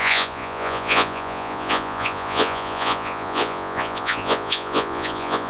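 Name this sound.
chewing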